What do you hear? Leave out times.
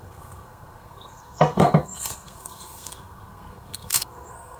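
Light knocks of a glass loaf dish being handled on a countertop.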